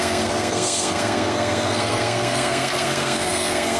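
Electric 1:10 RC touring cars racing on an asphalt track, their motors whining up and down in pitch as they pass, over a steady hum.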